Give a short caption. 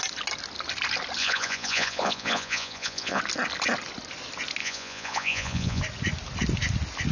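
Village hand pump being worked: the handle squeaks and knocks with each stroke, and water splashes from the spout.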